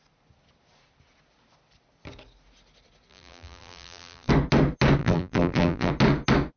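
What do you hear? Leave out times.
A mallet striking leather laid on a stone slab: three blows early on.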